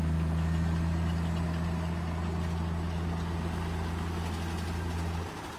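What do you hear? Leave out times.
Heavy diesel engine of earthmoving machinery running steadily at a constant speed.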